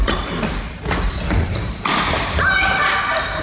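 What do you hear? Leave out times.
A badminton rally on a wooden court: rackets striking the shuttlecock with sharp smacks.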